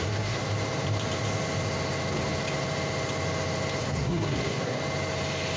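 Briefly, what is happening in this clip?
A machine running steadily in the workshop.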